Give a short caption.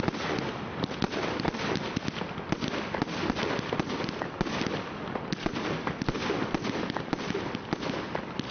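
Professional fireworks display firing a dense, continuous barrage: rapid bangs of launches and bursts mixed with crackle.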